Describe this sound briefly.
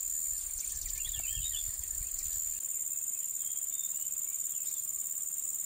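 Steady high-pitched insect chorus.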